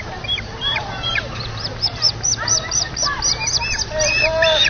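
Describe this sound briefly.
Young ospreys calling from the nest.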